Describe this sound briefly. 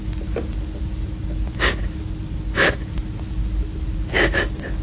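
A woman sobbing quietly.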